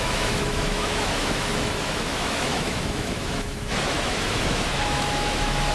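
Steady, loud rushing-water noise, a dense even hiss, with faint long held tones sounding over it. The upper hiss briefly thins about three and a half seconds in.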